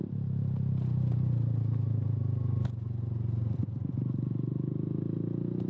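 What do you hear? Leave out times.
Suzuki Gixxer's single-cylinder engine through an aftermarket Yoshimura exhaust, running under way.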